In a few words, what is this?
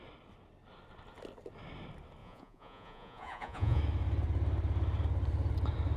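motorcycle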